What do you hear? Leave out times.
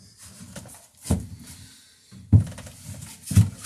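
Wooden knocks and handling noise from work on a wooden dory's planking.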